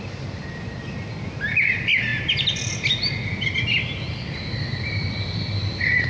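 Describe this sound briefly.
Small birds chirping and trilling in three bouts of quick, high calls over a steady low background rumble. A short burst of noise opens the sound.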